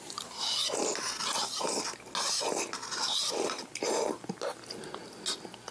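Egg soup being sipped and slurped straight from the bowl, close to the microphone: a series of short slurps and swallows roughly a second apart.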